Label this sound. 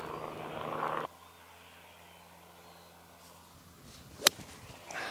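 golf club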